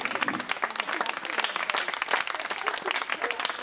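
A crowd applauding: many hands clapping, densely and without a beat.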